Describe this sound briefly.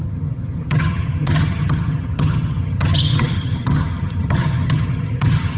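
A basketball dribbled hard on a hardwood gym floor.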